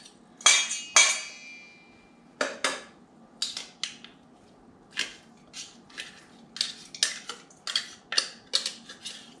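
A metal fork scraping and tapping tuna out of a tin can into a stainless steel mixing bowl: irregular clinks and scrapes, one or two a second. One knock about half a second in leaves the metal ringing briefly.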